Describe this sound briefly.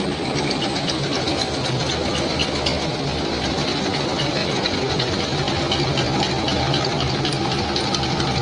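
Textile fabric-processing machinery running steadily: a continuous mechanical hum and whir with a fast, even clatter.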